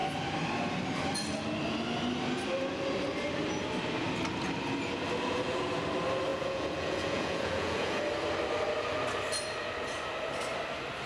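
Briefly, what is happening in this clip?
Metro train accelerating out of the station.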